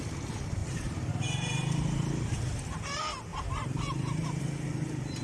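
Street traffic noise with a motor vehicle engine running steadily at a low pitch. Short bursts of voices come through in the middle.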